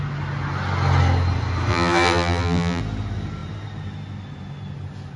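A passing motor vehicle's low rumble that swells about one and a half seconds in, then fades away.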